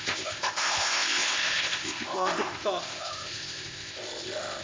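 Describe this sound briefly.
Metal hand tools clicking and clinking at a car engine.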